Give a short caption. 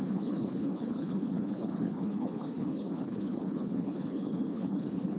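Outdoor ambience at a bald eagle nest cam microphone: a steady high insect trill over a low, even hum, with scattered faint short chirps.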